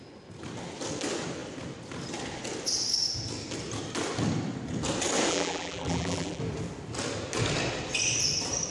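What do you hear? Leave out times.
Squash rally: the ball repeatedly striking rackets and the walls of the court in sharp knocks, with short high squeaks from shoes on the wooden court floor.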